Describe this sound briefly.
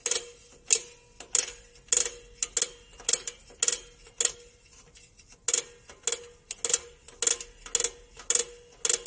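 Drum brake's star-wheel adjuster turned notch by notch with a flat screwdriver through the backing plate, tightening the brake shoes out toward the drum.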